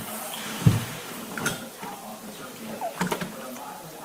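A banana chip being chewed: a few faint crunchy clicks, with a soft thump about a second in.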